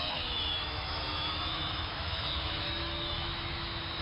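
Electric radio-controlled model aircraft built as a flying doghouse, its motor and propeller running with a steady whine that drifts slightly in pitch, over a rough background noise.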